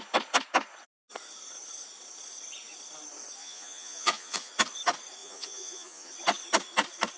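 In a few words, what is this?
hammer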